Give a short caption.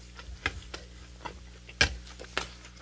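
Close-miked chewing and biting of a Hot Cheetos–crusted fried chicken sandwich: irregular crisp crunches, a handful of them much louder than the rest.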